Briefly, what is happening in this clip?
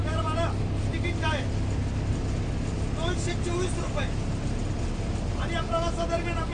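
Steady low drone of a bus engine heard from inside the passenger cabin, under a man's loud voice speaking in stretches.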